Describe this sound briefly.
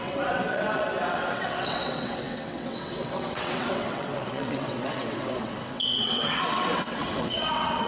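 Badminton doubles rally in a large echoing hall: repeated sharp racket strikes on the shuttlecock and players' footwork on the court, with voices in the background.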